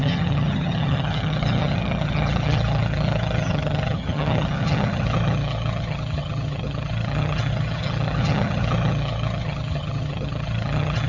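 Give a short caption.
Mini tractor engine running steadily under load, dipping briefly a few times.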